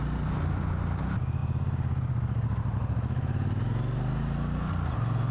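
2020 Triumph T120 Bonneville's 1200cc parallel-twin engine running under way, its pitch rising slowly through the middle and then changing abruptly near the end, with wind rushing over the microphone.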